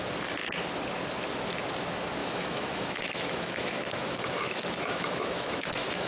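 Plastic soap mold being flexed and peeled away from a set soap loaf: scattered small crackles and clicks, a cluster about halfway through and one sharp click near the end.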